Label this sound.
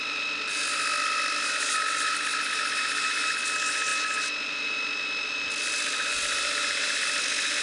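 belt grinder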